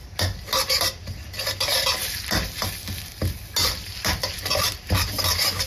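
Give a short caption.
Pounded curry paste sizzling as it fries in oil in a wok over medium heat, with a metal spatula repeatedly scraping and clacking against the wok as it is stirred.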